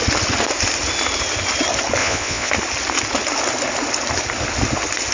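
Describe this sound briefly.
Herd of pigs foraging through water hyacinth and wading in a pond: scattered rustling, crunching and splashing clicks over a steady high hiss.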